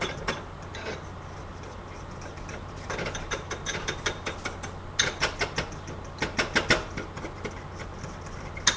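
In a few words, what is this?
stirring utensil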